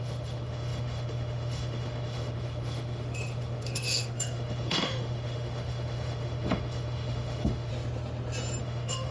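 Light metallic clinks and taps as rust and dirt are cleaned out of the inside of a steel receiver hitch shank with a towel, the sharpest about five seconds in. A steady low hum runs underneath.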